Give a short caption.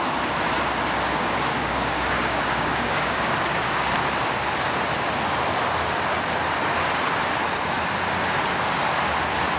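Road traffic noise: a steady rush from passing motorbikes and scooters.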